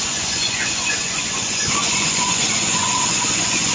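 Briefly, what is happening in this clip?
Band sawmill running and cutting timber into boards: a steady high-pitched whine and hiss from the blade passing through the wood.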